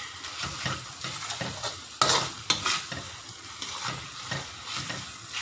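Chicken and chili paste sizzling in hot oil in a wok while being stirred with a spatula. The spatula scrapes along the pan in irregular strokes, with a couple of sharp clacks against the wok near the middle.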